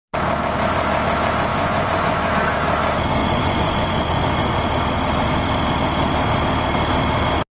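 Vehicle engines idling steadily, a low hum with a steady higher tone over it. The sound drops out briefly just after the start, changes about two and a half seconds in, and cuts off suddenly near the end.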